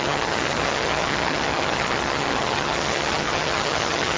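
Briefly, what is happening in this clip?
Steady, loud rush of wind on the microphone over the engine of a weight-shift ultralight trike running at full throttle through the takeoff roll and lift-off.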